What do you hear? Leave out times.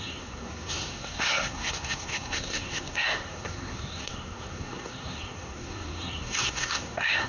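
Hands handling bamboo shoot pieces and lemongrass stalks in a large metal wok: scattered scrapes and clicks.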